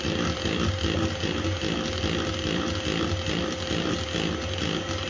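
Electric hand mixer running steadily, its motor holding a steady whine while the beaters whisk cake batter in a plastic bowl.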